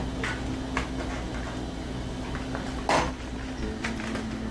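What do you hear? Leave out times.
Scattered sharp clicks and knocks as plastic CD cases are handled and knocked together.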